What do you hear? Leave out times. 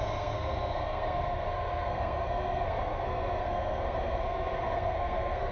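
Steady mechanical hum heard underwater, with a constant mid-pitched tone over a low rumble.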